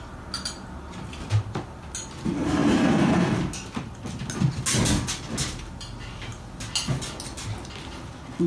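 Knife and fork clicking and tapping against a cake, its cardboard box and a plate as a slice is cut and lifted out, in scattered light taps with a louder click about four and a half seconds in. A longer muffled sound comes around two and a half seconds in.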